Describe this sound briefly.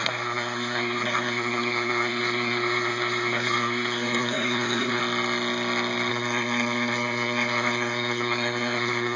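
Steady electrical hum of reef aquarium pumps: a low, even drone with overtones over a soft hiss.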